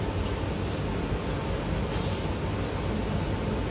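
Steady background noise of a commercial kitchen: an even low rumble with hiss, unbroken throughout.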